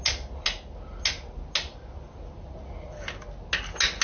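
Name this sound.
torque wrench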